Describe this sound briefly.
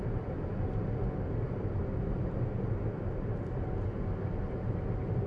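Steady low tyre and road rumble inside the cabin of a Tesla Model S P85D electric car cruising at about 47 mph.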